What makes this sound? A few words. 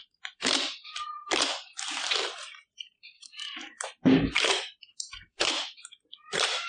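slime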